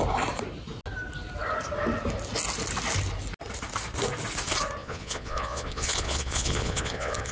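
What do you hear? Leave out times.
Small clear plastic bag crinkling and rustling as it is handled and pulled open, with scattered light clicks and taps.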